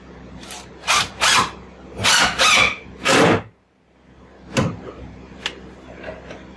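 Cordless drill-driver running in five short bursts, driving screws into a plywood hull panel. A single sharp click follows about four and a half seconds in.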